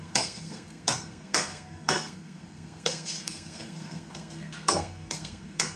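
Metal spoon clinking and scraping against a stainless steel wok as meat and squid balls are stirred in a little water: about ten sharp clinks, irregularly spaced.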